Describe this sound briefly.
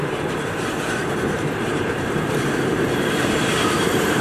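Long freight train of open wagons and tank cars rolling past.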